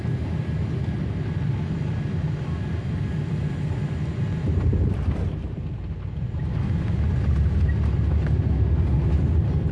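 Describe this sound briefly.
Cabin noise of a Boeing 787 Dreamliner with Rolls-Royce Trent 1000 engines, heard from a window seat over the wing: a steady low roar on final approach.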